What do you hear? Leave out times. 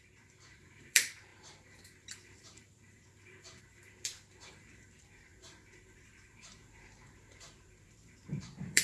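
Diagonal side cutters snipping and handling a thin purple plastic tube: scattered sharp clicks and snaps.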